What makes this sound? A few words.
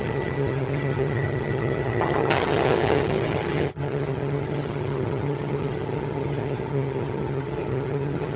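splash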